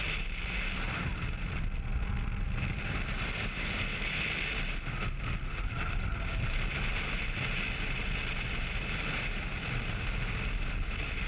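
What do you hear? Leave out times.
Nissan 200SX S14 running hard around a race track, its engine mixed with heavy wind rushing over an outside-mounted action camera.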